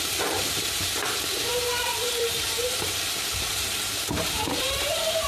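Minced chicken sizzling as it fries in a pan, with a few sharp knocks against the pan, the loudest two close together near the end.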